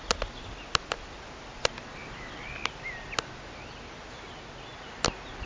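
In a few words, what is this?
wind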